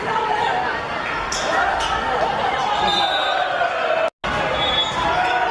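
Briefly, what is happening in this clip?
Volleyball rally in a large hall: the ball being struck and hitting the wooden court under the shouts and cheers of players and spectators, echoing in the hall.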